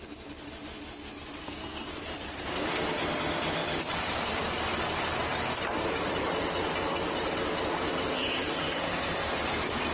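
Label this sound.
forklift engine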